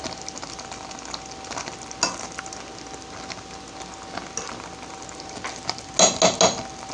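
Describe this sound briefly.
Chicken simmering in cream of chicken soup in a skillet: a faint bubbling sizzle with a steady hum and scattered light clicks.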